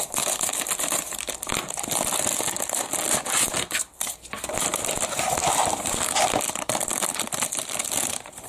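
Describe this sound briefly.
Clear plastic bag crinkling and rustling as a small diecast airplane model is handled and unwrapped from it, with many sharp clicks and taps from the packaging and a cardboard box being opened.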